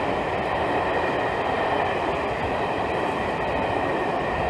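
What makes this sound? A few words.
diesel locomotive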